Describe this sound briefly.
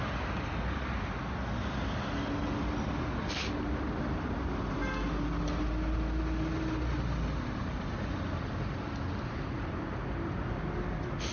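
City street traffic running steadily with a low rumble.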